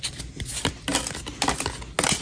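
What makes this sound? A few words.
card pack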